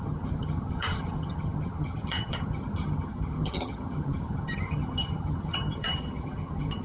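Glass stirring rod tapping and clinking against a glass beaker of liquid as it is stirred: a few scattered taps at first, then a quick run of clinks with a ringing note from about four and a half seconds in.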